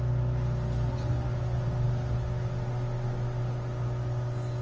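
A steady low hum with a few fixed tones above it, like an electric motor or fan running.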